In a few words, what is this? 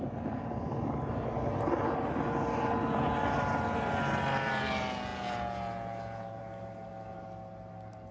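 race boat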